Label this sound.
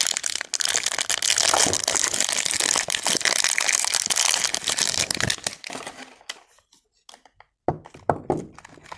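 plastic wrapper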